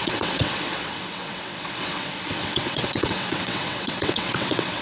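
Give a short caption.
Typing on a computer keyboard: two runs of quick key clicks.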